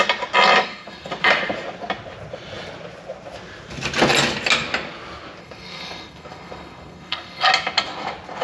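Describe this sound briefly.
Irregular metallic clinks, knocks and scrapes of engine parts and bolts being handled while the aftercooler cover is fitted on a Caterpillar 3406B diesel.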